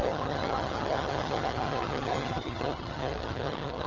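Several bystanders talking at once, with a steady low rumble underneath.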